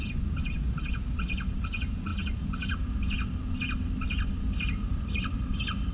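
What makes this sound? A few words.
falcon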